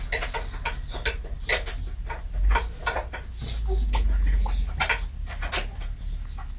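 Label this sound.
chicken nest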